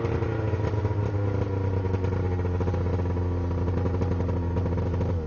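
Engine running steadily at one high speed, then its pitch drops away just before the end.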